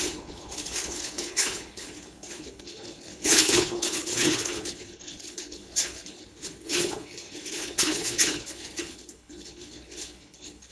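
Small hobby servo motor whirring and buzzing in short, irregular bursts as it makes correcting moves that tilt a beam under a rolling ping-pong ball. The moves are driven by a PID control loop holding the ball at the beam's centre.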